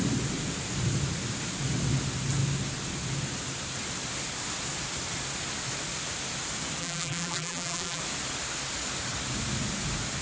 Soundscapes > Nature
STORM-Samsung Galaxy Smartphone, CU Thunderstorm, Rain, Looped Nicholas Judy TDC
Looped rain and thunder track.